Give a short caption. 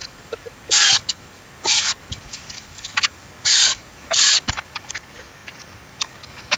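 A hand picking through small screws and parts in a plastic parts tray.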